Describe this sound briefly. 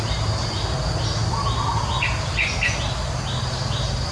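Outdoor ambience of birds chirping and calling many times over a steady low rumble.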